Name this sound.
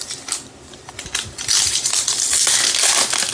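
card pack wrapper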